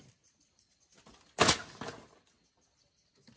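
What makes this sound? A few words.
impacts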